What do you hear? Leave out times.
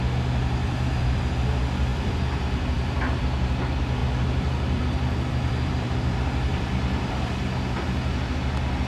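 Diesel engines of several hydraulic excavators running steadily under digging load, with a few short knocks from the machines' buckets and booms.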